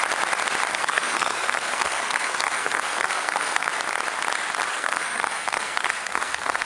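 Large crowd applauding: dense, sustained clapping of many hands at full volume.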